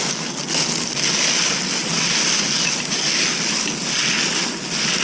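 Gloved hands tossing and mixing crawdad laab in a bowl: a soft, uneven rustling of plastic gloves and moist herbs and crawfish meat.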